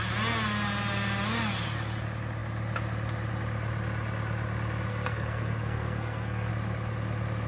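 Diesel engine of a Timberjack 240 boom-lift skidder idling steadily. In the first two seconds a pitched whine rises, holds and falls twice over it.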